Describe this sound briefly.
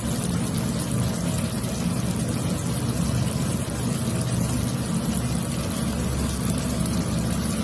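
Steady low rumble with a watery hiss from a stovetop where a pan of creamy chicken curry is simmering, unchanging throughout.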